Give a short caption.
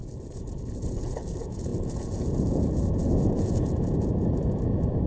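Vehicle driving over a rough gravel and dirt track: a steady rumble of wheels on gravel with rattling and bumps.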